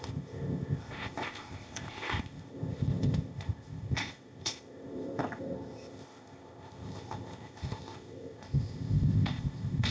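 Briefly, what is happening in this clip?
Hammer tapping on a steel car vent-window frame.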